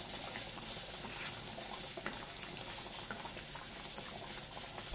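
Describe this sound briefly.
Thick tamarind gravy simmering, with small bubbling pops and soft scrapes as a wooden spatula stirs it in the pan, over a steady high hiss.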